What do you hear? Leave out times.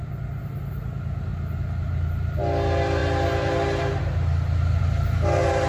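Florida East Coast Railway diesel freight approaching a grade crossing.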